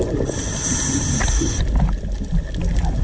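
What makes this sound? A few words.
water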